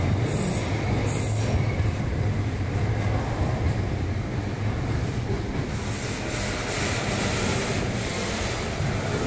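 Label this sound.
freight train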